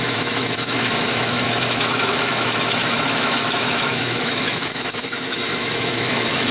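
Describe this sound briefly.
Drill press motor running steadily at about 450 RPM, driving a 1/2-inch hollow-chisel mortising bit into a wooden board.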